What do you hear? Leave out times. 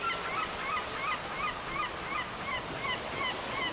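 A gull giving its long call: one drawn-out note.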